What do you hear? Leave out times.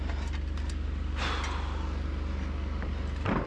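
Light clicks and knocks from climbing an aluminium ladder.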